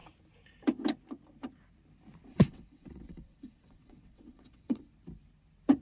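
Scattered small clicks and knocks of plugs and a cable being handled at a Jackery portable power station, the sharpest knock a little under halfway through.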